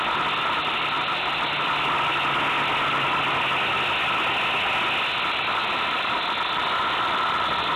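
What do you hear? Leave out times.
Loud, steady engine and road noise from a vehicle driving along a road, with a faint low engine hum underneath.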